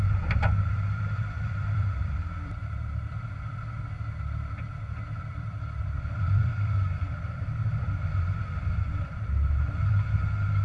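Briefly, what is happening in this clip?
Jeep Wrangler TJ engine running low and steady while crawling over rocks, with a thin steady whine above the rumble and a few scattered knocks from the rocks.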